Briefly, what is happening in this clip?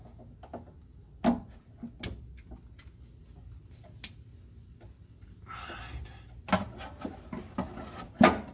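Irregular clicks, knocks and rubbing of hand work on the fuel-line hoses and plastic retaining clips at the fuel filter under the car.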